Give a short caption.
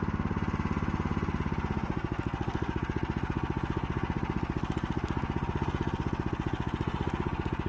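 Motor Sich walk-behind tractor engine running steadily under way.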